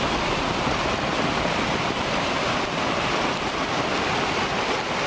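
Runoff water swollen into a big river, rushing loud and steady.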